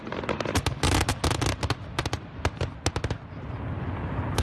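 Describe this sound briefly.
Fireworks display.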